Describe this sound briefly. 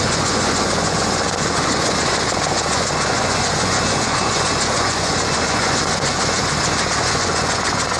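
Helicopter noise.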